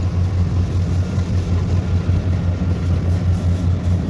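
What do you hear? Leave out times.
Rice combine harvester's diesel engine running steadily under load while it cuts paddy, a low drone with a fast even throb.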